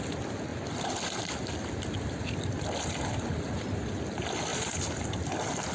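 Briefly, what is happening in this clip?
A small makeshift boat being pushed across lake water with a stick.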